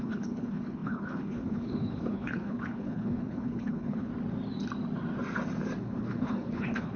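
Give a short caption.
A person chewing a mouthful of chicken burger with lettuce.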